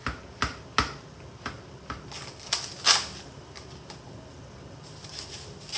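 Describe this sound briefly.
Kitchen knife slicing shiitake mushrooms on a cutting board.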